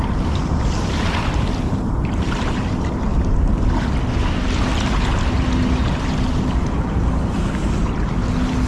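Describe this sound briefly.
Wind buffeting the microphone over small river waves lapping on a shingle foreshore, a steady rumbling wash.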